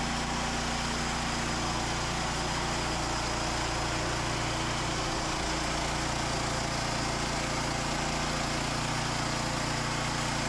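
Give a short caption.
Frontier OS27 portable bandsaw mill running steadily, its small engine driving the band blade through an ash log.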